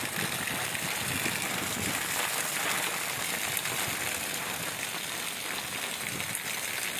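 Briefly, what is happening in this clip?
Heavy rain pouring onto wet concrete and puddles, a dense, steady hiss and patter.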